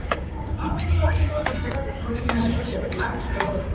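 Four sharp smacks, each a single short hit about a second apart, the second the loudest, over a steady low rumble and faint murmuring voices.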